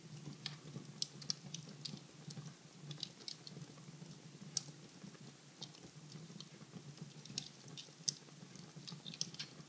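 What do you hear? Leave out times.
Fire burning in a fireplace, crackling faintly with irregular small pops and a couple of sharper snaps, over a steady low hum.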